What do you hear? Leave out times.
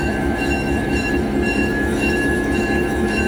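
EMD GP9 diesel-electric locomotive's 16-cylinder 567 engine running at low throttle as it creeps up to a passenger car to couple: a steady pulsing rumble with a faint steady high whine over it.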